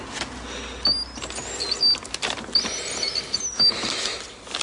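Makita cordless drill turning a hole saw through the sheet-metal wing of a car, finishing a circular cut, with a faint steady motor hum in the first half and scattered clicks and scrapes of the saw against the metal.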